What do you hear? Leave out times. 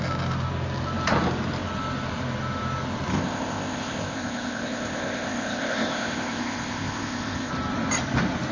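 John Deere 250G excavator's diesel engine running as the machine tracks and turns, its travel alarm beeping steadily over the engine hum. A few sharp knocks stand out.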